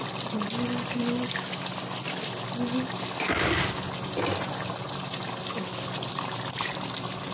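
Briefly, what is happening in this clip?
Chicken curry simmering in a pot on a gas hob, a soft steady bubbling.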